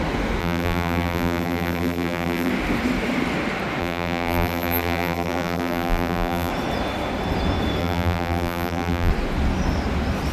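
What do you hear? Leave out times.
Steady vehicle noise, a continuous rumble with hiss.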